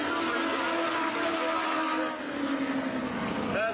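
Several Legends race cars running at full throttle past the microphone, their engine notes layered together and dropping a little in pitch past halfway as the pack goes by.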